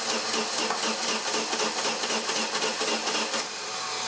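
Pontiac Sunfire's 2.2-litre OHV four-cylinder engine cranking on the starter without starting, with a rhythmic "dut dut dut" beat. The cranking stops about three and a half seconds in and a hum fades out. It is a crank-no-start with low compression, and the mechanic takes the sound for a mortal wound. It lacks the fast free spin he expects from a broken timing chain.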